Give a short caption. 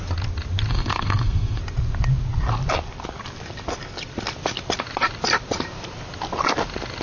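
A knife scraping along the body of a red tilapia on a wooden chopping board, scaling the fish.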